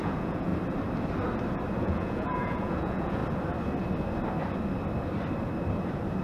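Steady low rumble and hiss of machinery in an airport jet bridge, with a faint steady high whine above it.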